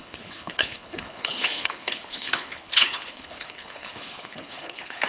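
Newborn Hungarian vizsla puppies nursing from their mother: irregular small suckling smacks and clicks, with a brief high squeak about one and a half seconds in.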